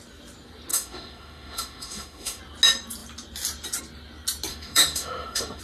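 Cutlery clinking against dishes: scattered light clicks, with two sharper ringing clinks about three and five seconds in.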